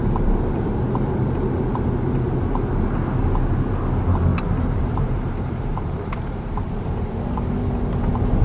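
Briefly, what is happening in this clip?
Car engine and road noise heard from inside the cabin while driving.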